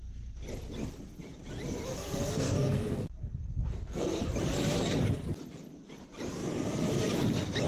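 Traxxas X-Maxx electric RC monster truck driving through cut grass in three throttle bursts, its motor whining and wavering in pitch while the big tyres thrash through the grass, loudest as it comes close near the end.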